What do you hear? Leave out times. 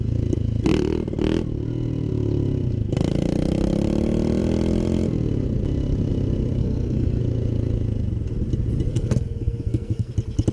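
Pit bike's Lifan 125cc single-cylinder four-stroke engine running on the move, its pitch climbing and dropping again and again as the throttle is opened and closed.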